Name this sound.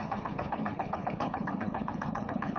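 tractor engine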